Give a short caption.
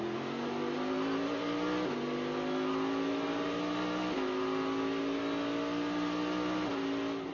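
Onboard sound of a Corvette Daytona Prototype's V8 at racing speed.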